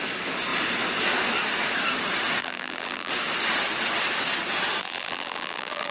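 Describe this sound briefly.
Container wagons of a long freight train rolling past on the rails: a loud, steady rumble and rattle of wheels and wagons that keeps an even level throughout.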